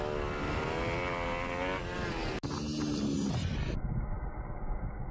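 IMR GP20 pitbike engine at high revs, heard onboard, its pitch rising and falling as the throttle is worked. About halfway the sound cuts to the bike heard from trackside: a short falling engine note as it passes, then a duller, muffled low rumble.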